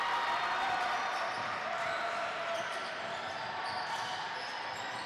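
Basketball being dribbled on a hardwood gym court during live play, with voices in the background.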